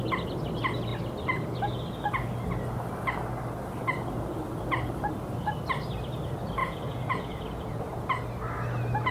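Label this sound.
bird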